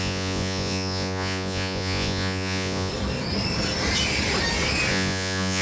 Soundscapes > Urban
Berlin - escalator squeek
I recorded this while visiting Berlin in 2022 on a Zoom field recorder. This is the sound of an escalator at one of the metro stations.